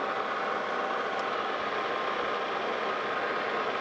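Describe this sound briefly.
Lodge & Shipley metal lathe running steadily under power: a constant mechanical hum with several steady tones while a carbide insert boring bar takes the final threading pass on an internal left-hand Acme thread in a nut.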